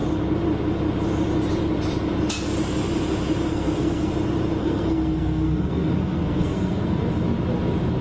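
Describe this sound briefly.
Diesel railcar arriving at a station.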